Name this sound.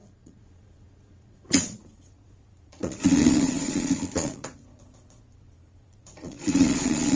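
sewing machine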